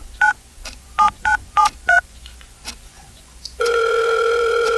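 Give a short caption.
Touch-tone keypad beeps as a ten-digit phone number is dialled on a mobile phone, in groups of three, three and four.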